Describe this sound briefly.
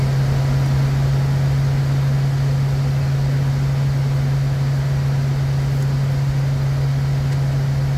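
Steady flight-deck noise of a Bombardier Challenger 350 jet in flight: constant rushing airflow and engine noise with a loud, steady low hum.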